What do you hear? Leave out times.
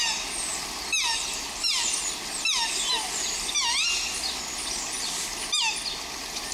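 A series of about ten sharp, downward-sweeping bird calls over a steady hiss.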